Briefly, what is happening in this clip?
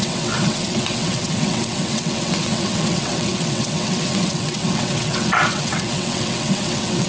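Bitter melon and egg sizzling steadily in a frying pan, with a few sharp pops and crackles.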